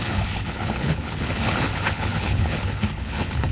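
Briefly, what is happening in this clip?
Plastic bubble wrap crinkling and rustling as it is handled and pulled open, with many small crackles.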